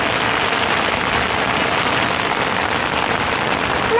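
Steady rain falling on wet concrete and grass, an even hiss with no breaks.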